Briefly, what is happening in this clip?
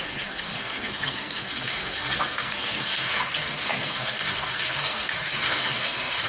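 Bean curd sticks sizzling in hot oil in a wok, a steady hiss dotted with crackling spatters.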